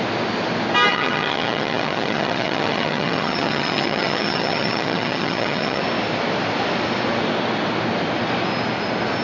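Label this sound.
car horn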